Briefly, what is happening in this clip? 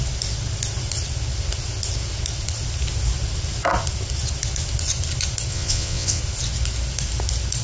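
Metal knitting needles clicking together softly and irregularly as stitches are worked.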